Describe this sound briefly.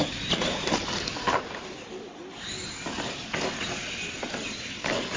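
Electric R/C monster trucks racing. The motors and gears whine as they start off suddenly, and the tyres rumble on concrete. Several sharp clacks come as the trucks hit and land off the plywood ramps, and one truck tumbles over.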